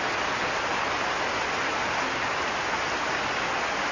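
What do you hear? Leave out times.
A rocky mountain stream rushing steadily, an even, unbroken sound of flowing water.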